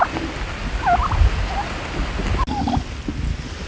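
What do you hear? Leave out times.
A flock of domestic turkeys calling: short, high yelping calls that rise and fall in pitch.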